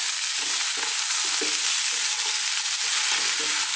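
Potatoes, cauliflower and chopped tomato sizzling over high heat in a nonstick frying pan, with a wooden spatula scraping and turning them in quick, irregular strokes under a steady hiss.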